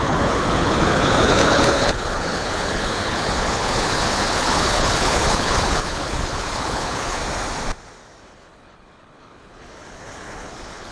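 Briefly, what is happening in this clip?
Rushing airflow and propeller noise picked up by a small camera mounted on a radio-controlled model plane in flight.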